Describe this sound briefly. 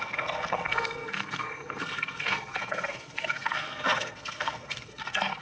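Hands scooping and scraping damp, muddy soil out of a small dug hole, with many irregular crunches and scrapes of earth.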